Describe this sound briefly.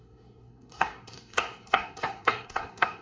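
Large kitchen knife chopping celery on a wooden cutting board.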